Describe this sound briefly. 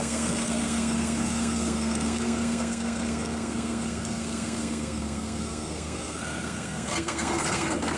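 Doosan DX wheeled excavator's diesel engine running steadily while it works.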